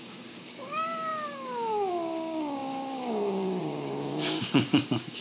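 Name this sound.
cat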